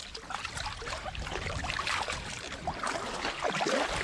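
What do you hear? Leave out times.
Water sloshing and splashing against a kayak's hull, with wind gusting on the microphone.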